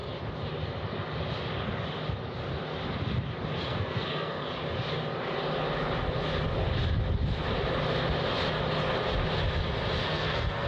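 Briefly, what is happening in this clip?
Loaded coal train passing, led by diesel locomotives.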